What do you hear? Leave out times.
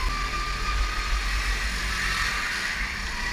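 Go-kart engine running hard under the seat, its whine rising and falling over and over as the throttle goes on and off. A heavy low rumble of wind and vibration on the onboard microphone lies under it.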